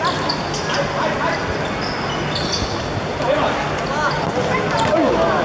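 A football being kicked on an artificial-turf pitch, with one sharp thud about four seconds in among lighter touches, as players' shouts rise into cheering near the end as a goal goes in.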